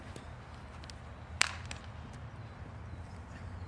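One sharp crack of a baseball impact about one and a half seconds in, with a few faint ticks around it over a steady low background rumble.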